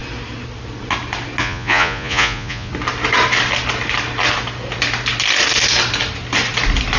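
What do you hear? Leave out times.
A small paper packet crinkling and being torn open in the hands.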